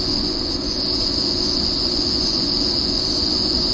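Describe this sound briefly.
Steady chorus of crickets, an unbroken high-pitched trill, over a low, even background rumble.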